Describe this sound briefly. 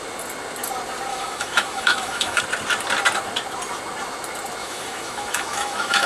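Kenmore Ultra Stitch 12 sewing machine being handled, with scattered clicks and knocks.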